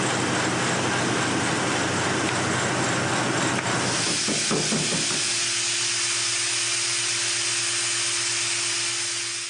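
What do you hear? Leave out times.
Hand-held electric grinder running against a surface in a workshop: a steady motor hum under a hissing grinding noise.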